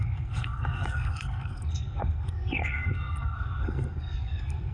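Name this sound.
birds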